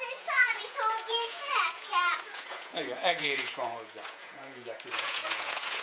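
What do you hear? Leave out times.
A small child and a woman talking.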